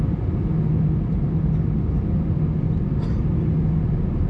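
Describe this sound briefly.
Steady low cabin drone inside an Airbus A320 standing on the ground, with a steady hum running through it.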